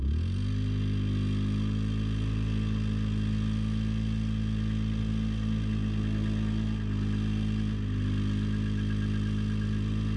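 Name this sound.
ATV engine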